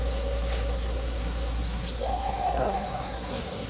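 A single hooting animal call about two seconds in, held briefly and then falling in pitch, followed by a few short fainter notes, over a steady low hum.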